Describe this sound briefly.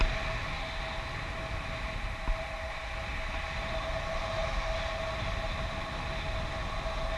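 Wind rushing over the camera's microphone during a tandem paraglider flight, a steady rumble, with a steady high-pitched tone running through it.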